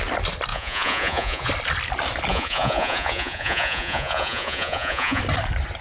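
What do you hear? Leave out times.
Shallow muddy pond water splashing and trickling as someone wades barefoot through it and works with a metal pot, with many short splashes throughout.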